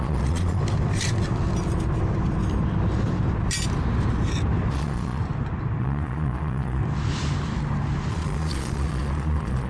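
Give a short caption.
Steady low drone of highway traffic, with many sharp snaps and crackles of dry twigs being broken and handled to build a small fire, mostly in the first two-thirds.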